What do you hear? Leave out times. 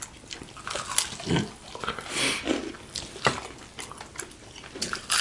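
Eating sounds from fried chicken legs: biting, chewing and pulling meat off the bone, heard as many short crackles and wet clicks.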